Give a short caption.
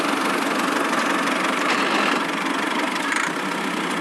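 Steady engine-like running sound, with no deep bass, as a homemade toy mini tractor drives its trolley across sand.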